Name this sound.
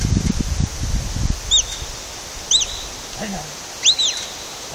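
whistle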